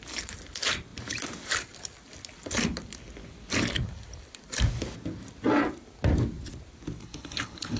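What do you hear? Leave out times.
Hands kneading, folding and pulling a large batch of glossy slime mixed with foam beads, giving sticky pops, clicks and squishes at irregular intervals.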